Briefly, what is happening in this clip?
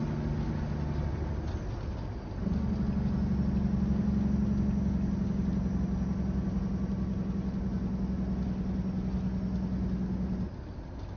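The diesel engine of a 1998 Peterbilt 379, heard from inside the cab while driving, makes a steady low drone.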